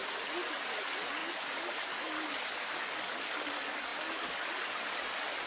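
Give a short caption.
Steady, even rush of flowing water, with faint indistinct voices in the background.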